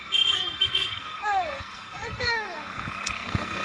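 Women's voices talking and calling out in short, rising and falling phrases, over a low steady rumble.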